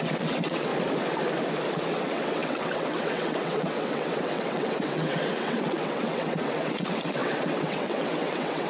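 River water flowing steadily past a wading angler, with a few light clicks now and then.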